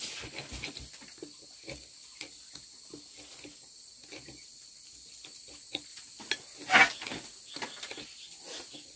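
People eating: soft chewing and the small irregular clicks of chopsticks against bowls, with one louder clatter about six and a half seconds in. A faint steady high-pitched tone runs underneath.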